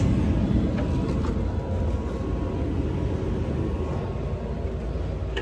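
Home central heating unit running after being switched on: a steady low rumble, a little loud.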